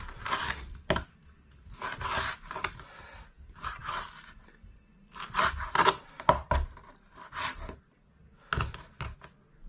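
Kitchen knife slicing raw pork into chunks on a wooden chopping board: irregular slicing and scraping strokes, with a few sharp knocks of the blade on the board.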